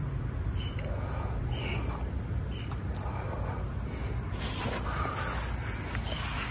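Insects trilling as one steady high-pitched tone, over a low outdoor rumble, with a few faint clicks.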